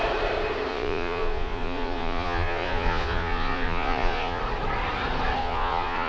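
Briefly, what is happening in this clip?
A Boeing 737 MAX 8's CFM LEAP-1B jet engines running as the airliner rolls out on the runway after touchdown, spoilers raised.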